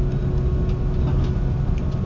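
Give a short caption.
Steady low cabin drone of an Airbus A330-200 standing with its engines stopped, the cabin ventilation running, with a few faint steady tones above it.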